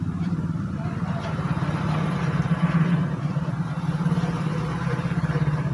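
An engine running with a low, rattly hum that grows louder through the middle and drops away near the end.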